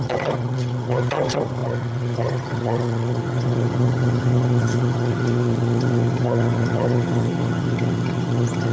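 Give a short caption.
Pneumatic nail gun firing single shots into the wooden box.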